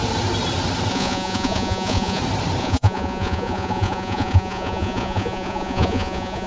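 Battered cauliflower deep-frying in a large kadai of hot oil over a gas burner: a steady, loud sizzle with the burner's rumble beneath it. The sound cuts out for an instant about three seconds in, and there is a short knock about six seconds in as the slotted spoon is lifted from the pan.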